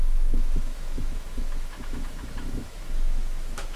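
A low, throbbing hum with soft irregular thumps throughout. One sharp keyboard key click comes near the end, the key press that opens ShrinkIt's catalog prompt.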